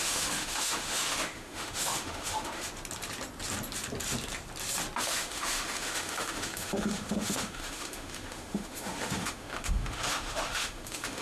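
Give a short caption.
Aluminium foil food containers and lids crinkling and rattling as they are filled and closed, with a steel ladle clinking in a steel bowl of curry: a steady run of irregular rustles and clinks.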